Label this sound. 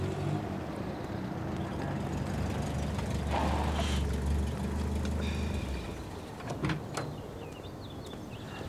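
car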